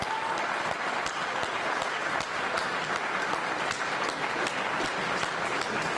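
Audience applauding, breaking out suddenly and keeping up a steady, dense clapping with single sharp claps standing out.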